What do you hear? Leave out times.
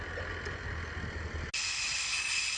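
A small crawler bulldozer's diesel engine running steadily.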